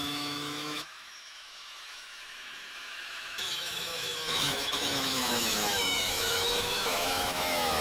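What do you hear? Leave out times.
A hand-held power tool cutting away the 4Runner's inner fender liner where the tire rubs. Its pitch bends and wavers as the blade bites.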